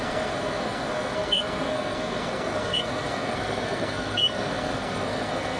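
Car wash pay-station keypad beeping as the code is keyed in: four short high beeps about a second and a half apart, over a steady background hum.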